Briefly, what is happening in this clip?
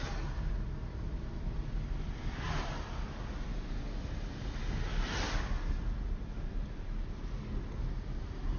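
Road and wind noise inside a moving car: a steady low rumble, with brief whooshes of oncoming cars passing.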